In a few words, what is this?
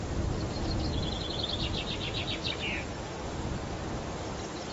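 bird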